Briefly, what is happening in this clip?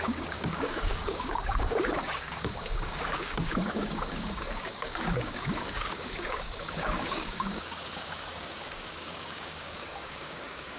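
Kayak moving down a shallow river: water splashing and lapping around the hull with frequent short paddle splashes.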